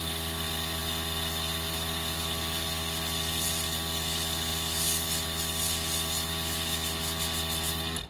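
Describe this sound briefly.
Small airbrush compressor running with a steady hum, and the hiss of the airbrush spraying paint to shade the edge of a nail tip through a stencil. The sound drops out briefly a few times.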